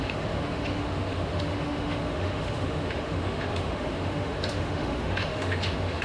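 Close-miked eating sounds: a mouth chewing soft food with small wet clicks and smacks. About five and a half seconds in comes a bite of chicken sausage topped with cottage cheese and mustard, and the clicks grow more frequent in the second half.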